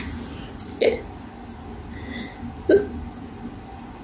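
A quiet room with a few brief vocal sounds from a woman: a soft murmured 'yeah' about a second in and another short mouth sound near the three-second mark, after a short click at the start.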